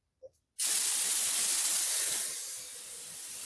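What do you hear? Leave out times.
Compressed air hissing out of an air line fed through a filter-regulator-lubricator, in five blasts.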